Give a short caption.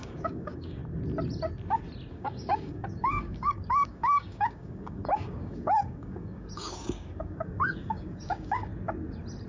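Very young Siberian husky puppy whimpering, a long string of short, high squeaks coming in quick runs with brief pauses between them.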